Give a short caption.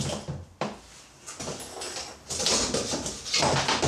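Swollen click-fit laminate floorboards being prised up with a flat tool.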